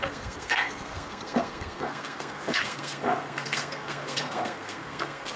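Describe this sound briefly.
Scattered metal clinks and knocks as an electric motor is handled and fitted onto a welded steel frame.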